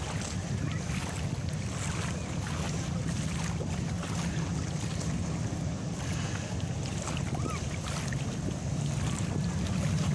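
Steady wind buffeting the microphone over the wash of shallow seawater and distant surf breaking on a breakwater.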